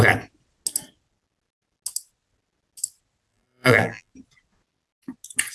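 A few faint, sharp clicks at a computer, about a second apart and one of them doubled, with dead silence between them as the slideshow is being worked.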